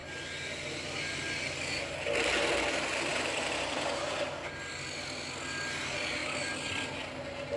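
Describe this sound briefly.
Small electric drive motor and plastic gearbox of a 1/20 scale RC dump truck whining as it drives, swelling and easing as it speeds up and slows. A faint, short high beep repeats in places.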